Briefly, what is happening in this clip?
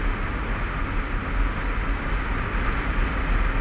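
Steady wind rush and road noise on the microphone of a camera mounted on a motorcycle riding along at speed, with the bike's engine running underneath.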